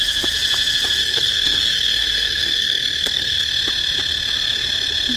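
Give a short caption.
Steady high buzzing chorus of forest wildlife.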